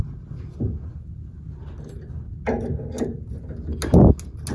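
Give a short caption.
Hand-work noises as a metal tension clip is fitted over the inner tie rod's rubber boot: scattered clicks, rattles and knocks of metal parts being handled.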